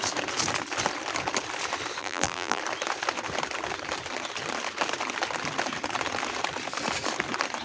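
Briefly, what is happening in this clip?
Heavy rain falling steadily, a dense even hiss of countless drops.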